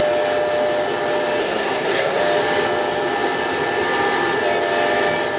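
Sliding panel saw running and cutting a sheet of quarter-inch pre-finished birch plywood to size: a steady saw noise with a faint whine.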